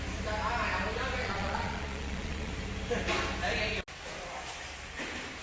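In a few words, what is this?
voices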